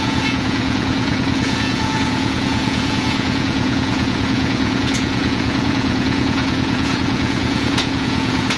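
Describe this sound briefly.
Band sawmill running idle, a steady mechanical hum with a strong low drone, the blade not yet in the log.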